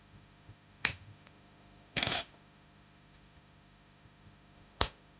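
Small Lego plastic pieces being handled and pressed together by hand: a few sharp clicks, one about half a second in and several more near the end, with a short rustle of pieces a little after two seconds.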